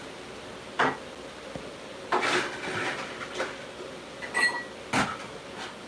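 Fingertips tapping on the recording device's touchscreen and case: a few sharp taps with handling rustle between, and a short high beep near the end.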